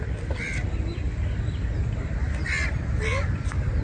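Three short bird calls, one about a second in and two close together near the end, over a steady low rumble.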